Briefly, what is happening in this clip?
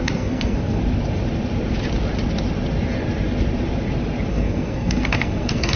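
Keys tapping on a laptop keyboard in quick clusters, over a steady low aircraft-cabin rumble.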